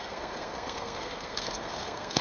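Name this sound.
footsteps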